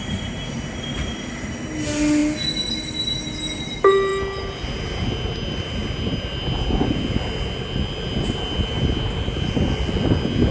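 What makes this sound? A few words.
passenger train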